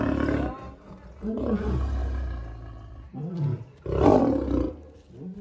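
Male lion growling and snarling in several short bursts over a low rumble as it bites a man's hand through a chain-link fence, the loudest burst about three-quarters of the way through.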